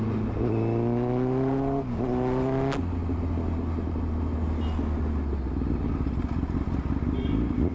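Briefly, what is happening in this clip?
Honda Fireblade's inline-four engine being ridden hard, its pitch repeatedly climbing and dropping as the throttle opens and the rider shifts and rolls off.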